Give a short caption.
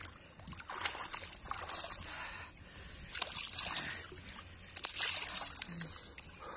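Hands splashing and sloshing in shallow muddy river water, irregular strokes while groping through the mud for fish.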